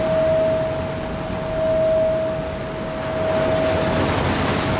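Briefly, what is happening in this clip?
Ocean surf breaking and washing in.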